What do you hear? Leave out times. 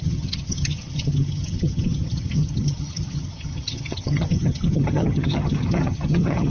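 Water splashing and lapping against the hull of a small boat on a fast-flowing river, in an uneven, continuous slosh with many small irregular slaps.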